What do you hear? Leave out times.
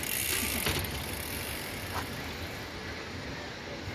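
Outdoor city ambience.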